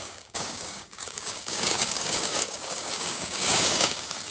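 Clear plastic garment bag crinkling and rustling as a shirt is pulled out of it, with a couple of short breaks in the first second and a half.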